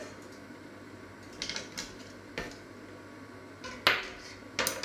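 Cutlery clinking as a spoon and knife are handled, then a large stainless steel pot set down on a wooden cutting board with a loud metallic clank about four seconds in, followed by a few more knocks near the end.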